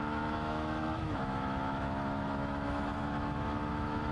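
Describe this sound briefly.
2015 Yamaha YZF-R125's single-cylinder four-stroke engine accelerating hard from a standstill, rising in pitch through the gears.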